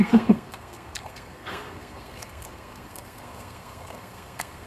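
A man chewing a mouthful of food, quiet wet mouth sounds with faint scattered clicks. A few short vocal sounds come right at the start.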